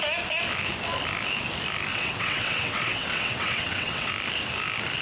茅埔坑溼地, 南投縣埔里鎮桃米里 - Frogs chirping
Frogs chirping, Insects sounds, The sound of water streams, Wetland
Zoom H2n MS+ XY